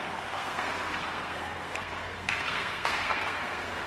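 Game sounds in a large hall: steady crowd noise and voices, with a few light taps and a sharper knock about two and a half seconds in.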